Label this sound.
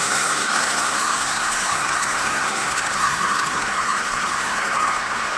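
model train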